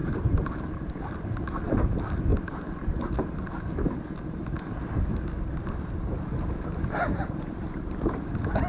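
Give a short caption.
Wind buffeting the microphone over small waves slapping an inflatable boat, with light ticks from a spinning reel being wound in.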